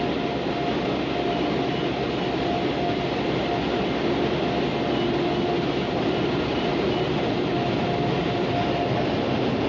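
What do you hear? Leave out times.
Overhead air-dryer blowers of a touchless automatic car wash, heard from inside the car.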